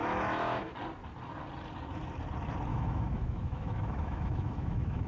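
Pro Gas drag car's engine at the starting line, revving briefly, then running at a low idle that grows louder from about two and a half seconds in.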